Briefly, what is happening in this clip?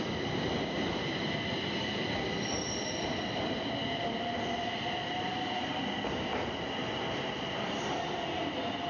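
JR East 701 series and E721 series electric train pulling out of the station: a steady rumble of wheels on rails.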